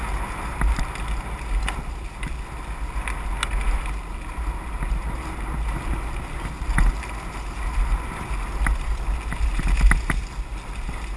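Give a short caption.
Wind buffeting a camera microphone carried on a mountain bike riding down a dirt singletrack: a steady low rumble with scattered clicks and rattles from the bike over the rough ground.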